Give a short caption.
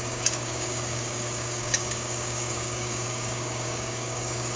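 Steady low hum of the room, with a few faint, short clicks as a thin wire is worked through the drilled holes of two carburetor venturi screws.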